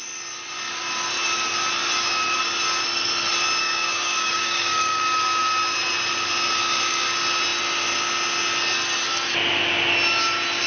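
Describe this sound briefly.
Table saw running with a steady hum while wood is pushed through the blade, the cutting noise changing abruptly several times.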